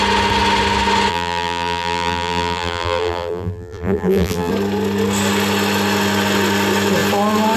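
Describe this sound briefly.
Philips slow (masticating) juicer's motor running with a steady hum while the auger presses fruit and pushes out pulp.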